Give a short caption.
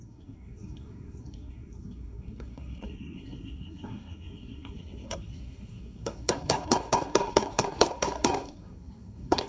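A small metal tool clicks and taps against a cast lead toy-cannon wheel while the hole in the wheel's hub is cleared out.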